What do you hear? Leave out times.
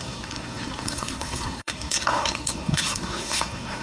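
Crab curry bubbling faintly at a simmer in a metal pan.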